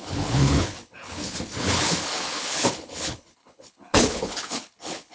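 A cardboard box and its cardboard inner packaging being handled and pulled apart, a scraping rustle with a dull thump in the first second. About four seconds in there is a sharp knock, then a lighter one.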